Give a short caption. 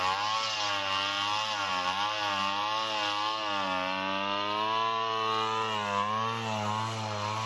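Small model-airplane engine running with a high buzz, its pitch rising and falling again and again as the RC plane throttles and moves about over the snow.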